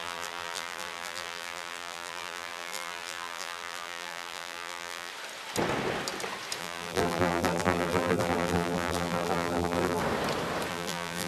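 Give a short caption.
Thunderstorm: steady rain falling throughout.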